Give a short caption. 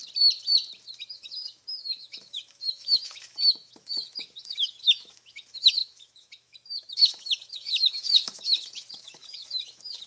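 A brood of two-day-old chicks (Buff Orpingtons, Barred Plymouth Rocks and Speckled Sussex) peeping constantly.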